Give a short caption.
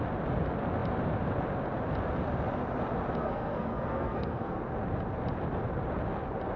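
Steady rushing noise of wind on a handlebar-mounted action camera's microphone, mixed with bicycle tyres rolling on an asphalt path.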